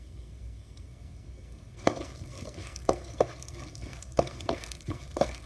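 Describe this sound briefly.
Mustard seeds, cumin, chana dal, urad dal and peanuts sizzling gently in hot groundnut oil in a metal pan.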